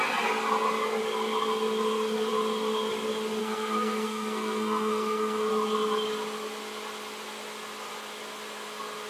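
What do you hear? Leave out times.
Seibu 2000 series electric commuter train running between stations: a steady whine of the motors and gears with several tones that drift slightly in pitch as the speed changes, over a running rumble.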